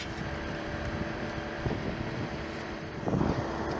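A steady engine-like hum under a rush of wind noise, with two short louder sounds about two and three seconds in.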